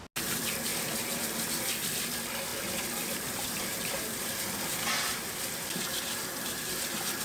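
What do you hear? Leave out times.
Kitchen tap running hard into a stainless steel sink while something is rinsed under the stream.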